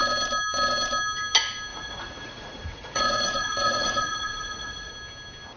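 Telephone ringing: two rings about three seconds apart, each a double pulse of steady tones that fades away, with a sharp click between them.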